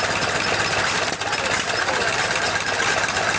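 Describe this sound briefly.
1926 Ford Model T 20 hp four-cylinder flathead engine running steadily on a display stand. Its firing makes a fast, even stream of pulses that stays at a constant speed.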